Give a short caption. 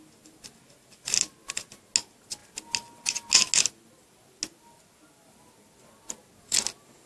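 Aluminium foil tape crackling and clicking as it is rubbed and pressed down onto a hard plastic fishing lure with a small metal cylinder: scattered sharp clicks.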